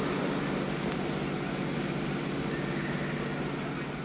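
Steady hum and rumble of a departing freight train hauled by a CFR Class 40 (LE5100) electric locomotive, beginning to fade near the end.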